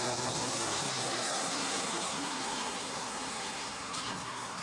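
A vehicle passing by: a rushing noise with a low hum, loudest about half a second in and slowly fading away.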